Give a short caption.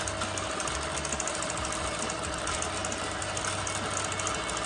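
Bernina Q24 longarm quilting machine stitching continuously: a fast, even needle rhythm over a steady motor hum.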